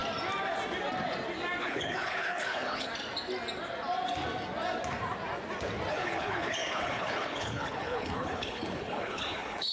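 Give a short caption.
A basketball bouncing on a hardwood gym floor during play, with short knocks scattered through, over a steady bed of crowd and player voices.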